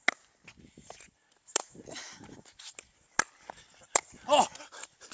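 Pickleball rally: a series of sharp pops as the plastic pickleball is struck by the paddles, about five hits spaced roughly a second or so apart.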